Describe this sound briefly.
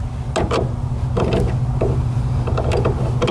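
A hand wrench clinking and clicking against the battery terminal bolt in a series of irregular, sharp metallic taps as the battery cable is being loosened. The work is the first step of pulling the starter. A steady low hum runs underneath.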